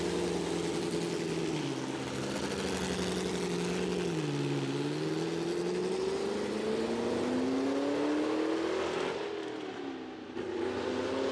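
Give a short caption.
BRM H16 sixteen-cylinder 3-litre Formula One engine running.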